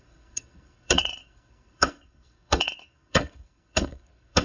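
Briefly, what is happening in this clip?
Hand-forged Chinese cleaver chopping into a frozen pig's trotter: a few light taps.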